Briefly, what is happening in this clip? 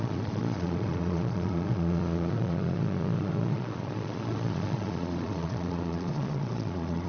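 Car engine heard from inside the cabin under hard track driving.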